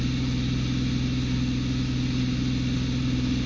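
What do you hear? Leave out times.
Cessna 210's six-cylinder piston engine and propeller droning steadily in flight, heard from inside the cabin: a constant low hum that holds one pitch throughout.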